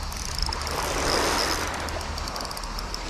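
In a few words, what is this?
waves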